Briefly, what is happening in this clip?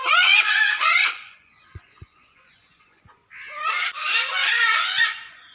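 Green-winged macaws squawking.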